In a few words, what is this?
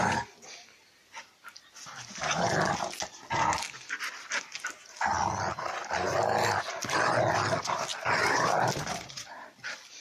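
dog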